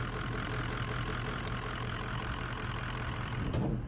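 Ford 6.0-litre turbo diesel V8 idling steadily with the hood open. A brief loud bump comes near the end.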